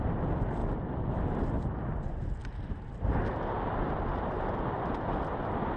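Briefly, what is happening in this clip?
Airflow buffeting the camera microphone during a paraglider flight: a loud, steady low rumble.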